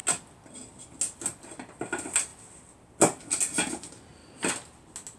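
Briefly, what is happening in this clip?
Stainless steel bowls knocking, clicking and scraping as a thin tool is levered at the rim to prise a hardened polyurethane resin casting out of the bowl mould.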